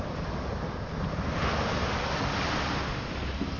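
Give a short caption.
Small ocean surf breaking and washing up a sandy shore.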